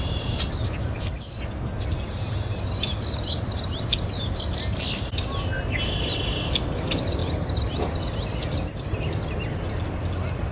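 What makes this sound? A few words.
red-winged blackbird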